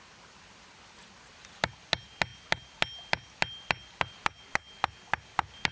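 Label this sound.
wood chopping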